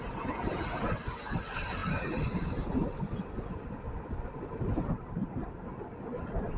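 Wind buffeting the microphone of a moving rider, a continuous low rumble that rises and falls, mixed with the hum of surrounding road traffic.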